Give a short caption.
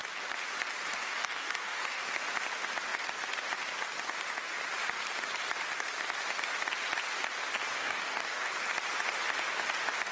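Audience applauding steadily at an even level.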